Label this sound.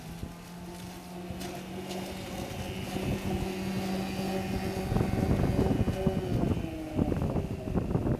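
outboard motor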